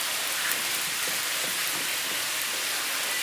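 Steady hiss of butter sizzling in a very hot non-stick frying pan, with a few faint taps of a ladle in pancake batter.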